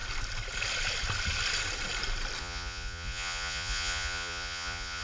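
Steady rushing of water running down an open water slide around a rider's float, with irregular low bumps underneath.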